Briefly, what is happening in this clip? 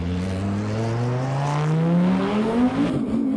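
Volvo S60 race car's engine revving hard as it pulls away.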